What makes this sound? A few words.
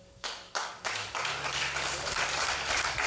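applause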